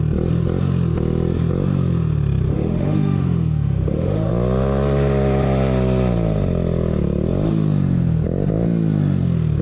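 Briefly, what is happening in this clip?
Hero Honda motorcycle's single-cylinder engine running loud through an M4 aftermarket exhaust with the dB killer removed, revving up and down as it is ridden.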